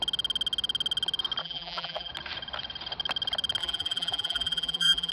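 Radiation Watch radiation detector ticking very rapidly, many clicks a second over a steady high-pitched tone; the clicks thin out for a moment around the middle. The fast count rate is the sign of a strongly radioactive sample, a swipe of black dust reading about 28 µSv/h.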